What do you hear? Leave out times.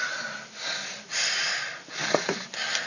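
A girl's breathing in a run of short huffs.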